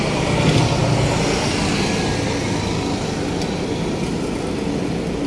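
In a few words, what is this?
road traffic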